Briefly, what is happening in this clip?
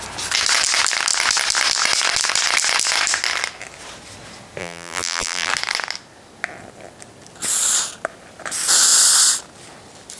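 Spray.Bike aerosol paint can being shaken.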